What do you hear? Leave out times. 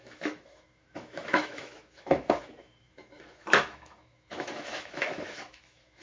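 Cardboard figure box being handled and opened by hand: irregular rustling and scraping of cardboard, with a few sharp knocks.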